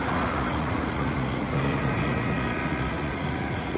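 A steady low rumbling drone with a faint hum, unchanging throughout.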